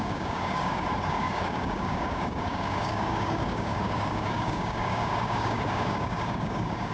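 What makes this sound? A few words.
scraper engine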